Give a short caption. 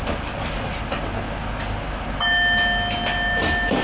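Sprinter New Generation electric train under way, heard from the driver's cab: a steady running rumble that grows louder.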